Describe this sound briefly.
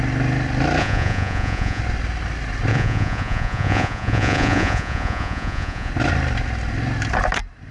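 Yamaha Ténéré 700's parallel-twin engine running at steady low revs on a rough dirt trail, with several short loud rattling bursts as the bike rides over bumps.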